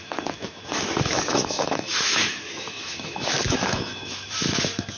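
Smoker parts being handled: faint clusters of light clicks and knocks, with a longer scrape about two seconds in and another near the end.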